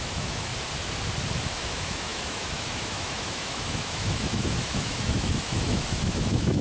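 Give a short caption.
Wind blowing through leafy trees and buffeting the microphone.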